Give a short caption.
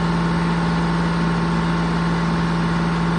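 Three-cylinder two-stroke Detroit Diesel engine powering a circular sawmill, running at a steady speed with an even drone.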